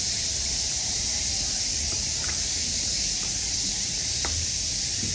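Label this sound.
ambience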